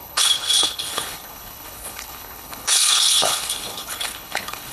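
Disc golf discs striking the chains of a basket twice: a jingling metal chain rattle about half a second in and a louder one about three seconds in, each ringing away over a second or so.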